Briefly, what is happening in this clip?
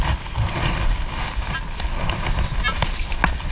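Water sloshing around bare feet working sand loose in shallow water, over a low rumble of wind on the microphone.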